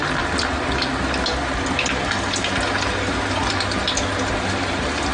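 Slices of salami frying in oil in a pan: a steady sizzle with scattered small pops and crackles.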